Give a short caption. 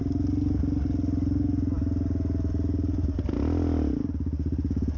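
Yamaha Raptor youth quad's engine running hard at high revs.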